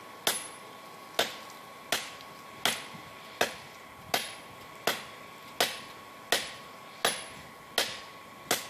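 Hand hammer striking hot steel, forging a rusted adjustable wrench into a knife blade: thirteen steady blows, about one every three-quarters of a second, each with a short metallic ring, over a faint steady tone.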